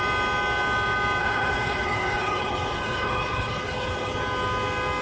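A vehicle horn held down continuously, two steady notes sounding together without a break, over a constant hiss of background noise.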